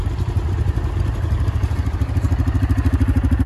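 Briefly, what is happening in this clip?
ATV engine running close by, a steady low rumble.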